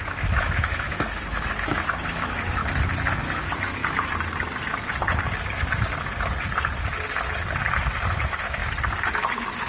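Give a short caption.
Battered shrimp frying in a shallow pan of hot oil: a steady crackling sizzle.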